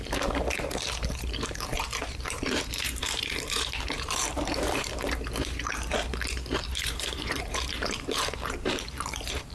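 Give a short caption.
Close-miked chewing of crispy fried food, with irregular crackling crunches and wet mouth sounds.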